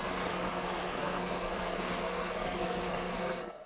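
Electric kitchen blender whirring loudly as it blends a liquid coquito drink mix, a steady whir with a low hum, switched off abruptly near the end.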